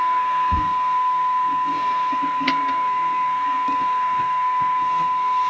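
Steady 1 kHz test tone from the Cobra UK75ST CB radio's speaker over receiver hiss, with the squelch open. It is the signal generator's test signal being received during receive alignment. A light knock comes under a second in and a short click near the middle, from the handset being handled.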